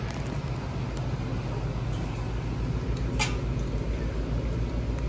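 Steady low hum inside a WMATA 7000-series railcar standing at the platform, from the car's air conditioning and onboard equipment, with a single sharp click a little past halfway.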